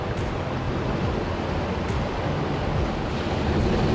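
Wind buffeting the microphone over the steady wash of ocean surf.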